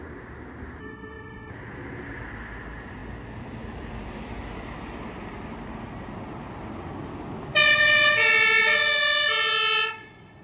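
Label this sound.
fire engine siren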